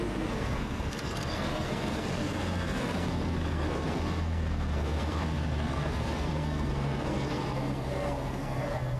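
CrossCountry Voyager diesel multiple unit passing close by: a steady low drone of its underfloor diesel engines with the rumble of its wheels on the rails, swelling to its loudest in the middle as the train goes by.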